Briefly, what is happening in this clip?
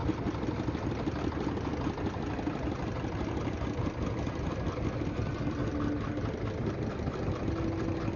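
Vintage Lister stationary engines running with a rapid, even beat that goes on steadily throughout.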